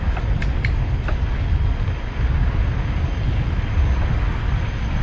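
Steady low rumble of wind buffeting the microphone, with a few faint ticks in the first second.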